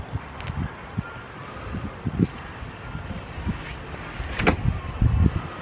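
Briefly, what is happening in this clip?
Irregular rustling and dull thumps of carrots and weeds being pulled by hand from the soil of a raised bed and put into a plastic garden trug.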